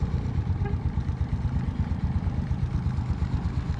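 Suzuki Smash 115 single-cylinder four-stroke engine, freshly fitted with a 57 mm big-bore cylinder block, idling steadily with an even pulse. It is on a long warm-up to bed the new piston into the cylinder bore.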